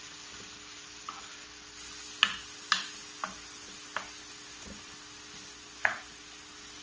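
Wooden spatula stirring chopped ash gourd and coconut in a nonstick frying pan, with about seven knocks of the spatula against the pan, the loudest a little over two seconds in, just before three seconds and near six seconds, over a faint sizzle of the moist food cooking. A steady low hum runs underneath.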